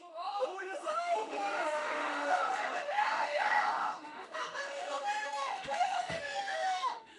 Soundscapes > Urban
Casi gol Valparaiso
Vocal sound of a crown screaming over a non scored goal while watching footbal in a household.